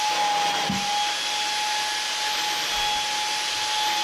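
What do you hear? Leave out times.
Samsung Jet 90 Pro cordless stick vacuum running steadily with its turbo brush head on a fabric mat: a steady high motor whine over a rush of air.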